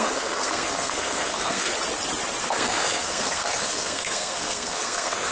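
Steady rush of river water flowing over rocks, with one sharp click about four seconds in.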